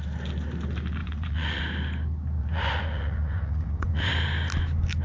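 A cyclist breathing hard while pedalling, a series of breaths about a second apart, over a steady low rumble from the moving bike. Three sharp clicks come in the second half.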